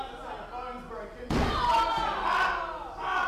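One hard slam on the wrestling ring canvas about one and a half seconds in, against crowd chatter, followed straight away by loud shouting.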